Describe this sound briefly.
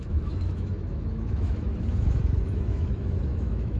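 Interior sound of a Scania K280UB city bus under way: its diesel engine running with a steady low rumble and whir, with road and body noise from inside the cabin.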